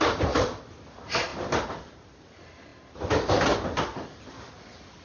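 Sharp snaps of karate gi cloth and bare feet on foam mats as two people throw fast snap kicks, coming in three quick clusters of two or three cracks each, about a second or two apart.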